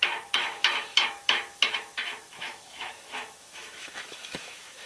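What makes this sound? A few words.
nut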